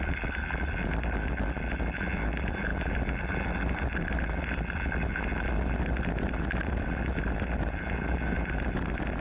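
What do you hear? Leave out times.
Mountain bike rolling along a packed dirt trail: steady tyre rumble and rattle of the bike, with a constant hum over it and wind buffeting the action camera's microphone.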